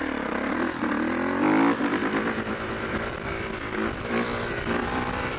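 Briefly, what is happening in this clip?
2020 Kawasaki KX450 dirt bike's single-cylinder four-stroke engine accelerating and shifting through the gears: its pitch climbs and drops back again and again.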